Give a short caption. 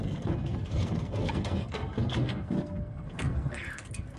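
Hunting hounds being loaded into an aluminium dog box on a pickup bed: repeated metal clanks and rattles of the crate door and latch, with a few short whines from the dogs.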